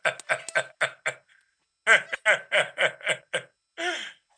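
A man laughing in quick, rhythmic ha-ha bursts, in several bouts broken by short pauses.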